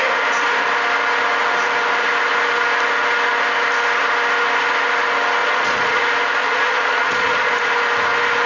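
A steady, loud mechanical hum made of several held tones, unchanging throughout, with a few faint short knocks over it.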